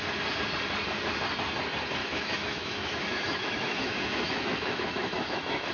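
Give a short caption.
A freight train of hopper cars rolling past close by: steel wheels on rail making a steady, loud running noise laced with a rapid clickety-clack.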